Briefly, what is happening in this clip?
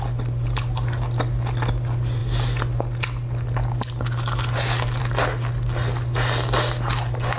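Close-up eating sounds: crisp bites into a crusty fried burger bun and steady chewing, with many sharp crunches throughout. A steady low hum runs underneath.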